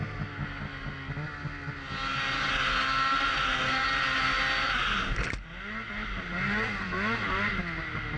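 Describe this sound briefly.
Polaris snowmobile engine revving up and down under the rider.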